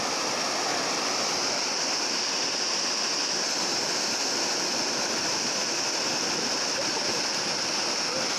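Steady wash of surf breaking on a sandy beach, a continuous hiss of water.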